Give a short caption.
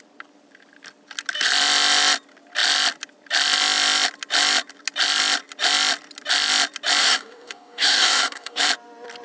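Domestic Singer sewing machine stitching in short stop-start runs as the foot pedal is pressed and released.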